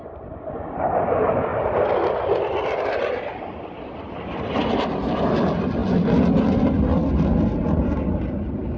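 A fixed-wing airplane flying past at an airshow. Its engine noise swells to loud about half a second in, eases briefly, then comes back strong and lower in pitch as it passes.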